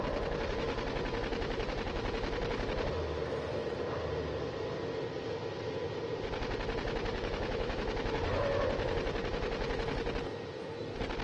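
Rapid, continuous machine-gun-style fire, a dense rattle of shots that dips briefly about ten seconds in and then carries on.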